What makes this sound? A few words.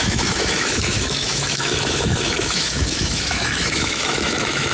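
hose water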